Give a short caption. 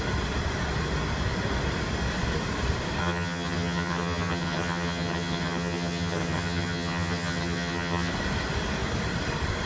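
Coal train's hopper wagons rolling steadily past, a continuous rumble and clatter of wheels on the rails with a faint steady whine over it.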